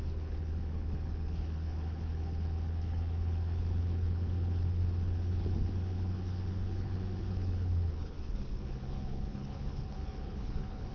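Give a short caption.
Off-road 4x4 driving on beach sand, heard from inside the cabin: a steady engine drone with tyre and wind noise.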